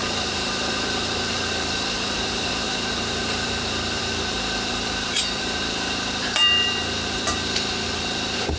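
Steady mechanical hum like a small engine running, with a few light clinks and taps of tableware, one briefly ringing about six and a half seconds in, and a dull knock near the end.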